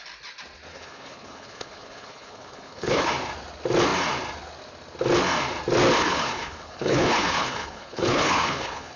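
KTM 690 Enduro R single-cylinder engine starting through its standard exhaust and settling into a steady idle. It is then blipped six times in quick succession, each rev rising and falling back to idle.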